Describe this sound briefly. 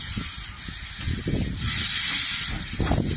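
Small tank steam locomotive approaching slowly, its steam hissing in slow, uneven chuffs.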